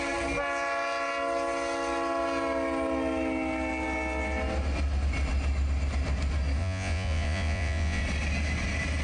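Norfolk Southern 6669's multi-chime air horn blowing a chord as the locomotive passes close by. The chord drops in pitch about half a second in and cuts off about four and a half seconds in. After that comes a deep rumble of the following locomotives and passenger cars rolling past, with wheels clacking over the rail joints.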